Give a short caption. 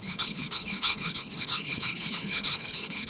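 A knife blade in A2 steel being honed on a wet Naniwa Chosera 400-grit waterstone: quick, scratchy strokes of steel on stone that grind the microchips off the edge.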